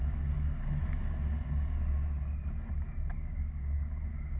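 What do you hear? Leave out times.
Wind buffeting the microphone of a camera carried on a paraglider in flight: a loud, steady low rumble.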